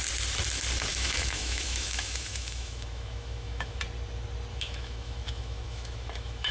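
Seitan steak sizzling and crackling in a frying pan, which cuts off abruptly about three seconds in. A few faint clicks follow over a low steady hum.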